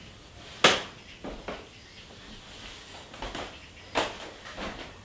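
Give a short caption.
Irregular sharp knocks and clacks.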